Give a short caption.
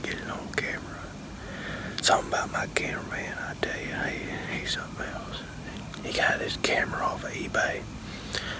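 A man whispering close to the microphone, in short phrases with brief pauses between them.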